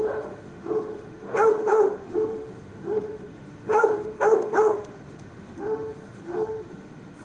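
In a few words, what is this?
dog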